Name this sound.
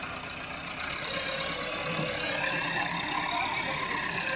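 diesel engine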